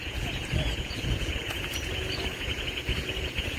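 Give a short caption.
Outdoor ambience: a steady high chirring of small creatures over a low, uneven rumble.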